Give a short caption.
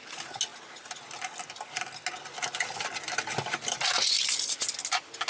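Screwdriver and small screws working on a steel computer case: scattered clicks, scrapes and rattles.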